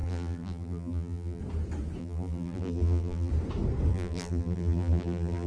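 ITX-Cheongchun express train running: a steady low rumble with faint scattered clicks and knocks.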